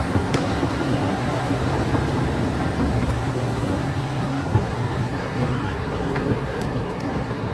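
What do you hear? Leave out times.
Montgomery escalator running under a rider: a steady mechanical hum of the moving steps and drive.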